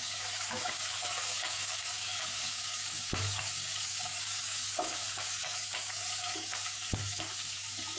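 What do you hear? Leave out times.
Chopped green chillies sizzling in hot oil with cumin and fennel seeds in a kadai.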